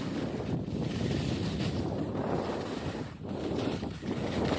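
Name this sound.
wind noise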